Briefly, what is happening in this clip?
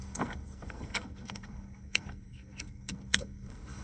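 Plastic wiring-harness connectors being handled and fitted together by hand: a series of light, sharp plastic clicks and wire rattles over a faint steady hum.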